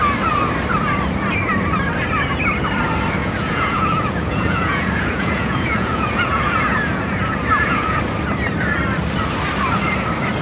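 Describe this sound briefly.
A flock of birds calling constantly, many short honking calls overlapping, over the steady rush of breaking surf.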